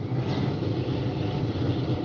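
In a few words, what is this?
car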